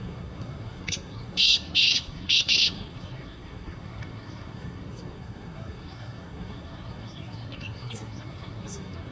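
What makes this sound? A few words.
francolin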